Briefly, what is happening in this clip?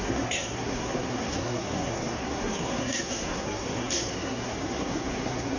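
Steady hum of a restaurant's air conditioning, with four sharp clinks of tableware over it.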